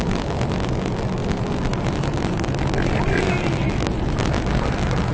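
Steady low rumble of a vehicle on the move: engine and road noise.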